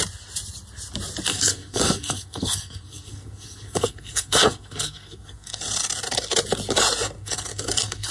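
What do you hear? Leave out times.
Paper handled at a craft table.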